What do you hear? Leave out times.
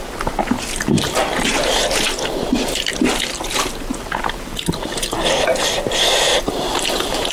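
Close-miked eating by hand: wet chewing and mouth clicks of rice and curry, with squelching as fingers mix rice with curry on the plate.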